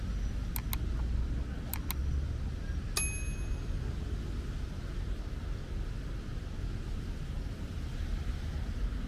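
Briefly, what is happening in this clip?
Steady low rumble of ambient noise with a light hiss.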